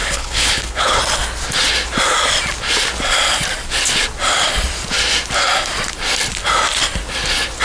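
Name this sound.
breathing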